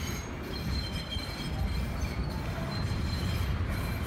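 New York City subway train approaching along elevated track, a steady rumble that grows louder about three seconds in, with thin high wheel squeal over it.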